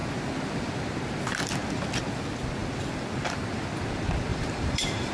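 Scattered sharp metallic clinks, about six, from a tree climber's harness hardware and the idle chainsaw hanging from it as he climbs, over a steady background hiss.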